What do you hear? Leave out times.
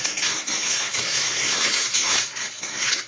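Newly assembled black metal stand's mechanism clicking and rattling rapidly as its handle is worked by hand, in long runs broken by short pauses; the mechanism is working but the stand is not yet fixed in place.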